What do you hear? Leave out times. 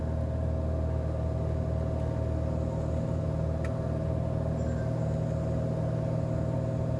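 Cessna 182R Skylane's six-cylinder Continental O-470 piston engine and propeller droning steadily in flight, heard inside the cabin.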